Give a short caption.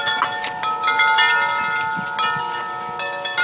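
Large deep-tone tubular wind chime, about 50 inches long, with its long metal tubes struck by the clapper as it sways. The tubes ring with several overlapping tones that carry on between strikes.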